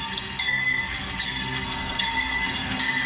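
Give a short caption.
Canadian Pacific diesel freight locomotive approaching.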